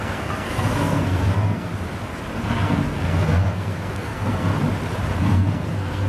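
Racing powerboat's engines idling with a low, steady rumble that swells and eases every second or two, over wind on the microphone and lapping waves.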